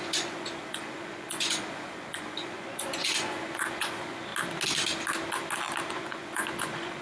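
Computer keyboard typing: irregular sharp key clicks, several a second, coming thicker from about two and a half seconds in, over a faint steady hum.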